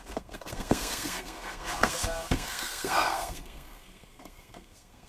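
Cardboard box scraping and rustling as it is slid off polystyrene packing, with a few knocks as loose packed items drop out onto the floor; the sound fades toward the end.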